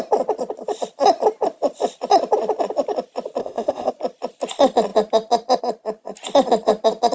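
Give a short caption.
Domestic cat purring close to the microphone.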